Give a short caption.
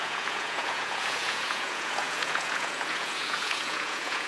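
Overloaded multi-axle lorry rolling slowly down a hairpin bend and passing close by: a steady hiss over a faint, low engine note, with many small crackles from the tyres on the gritty road.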